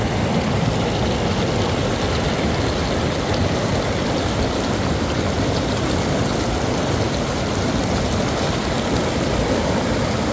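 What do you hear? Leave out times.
Fast mountain river rushing over rocks and rapids: a loud, steady wash of white water.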